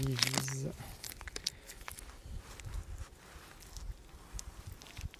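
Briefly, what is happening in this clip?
Plastic wrapping of a block of bee candy (fondant) crinkling and crackling as it is handled and torn open, in irregular rustles and clicks.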